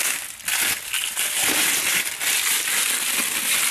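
Clear plastic packaging crinkling and rustling as it is handled and pulled open, with a short lull about half a second in.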